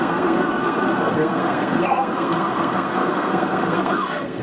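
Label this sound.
CNC mill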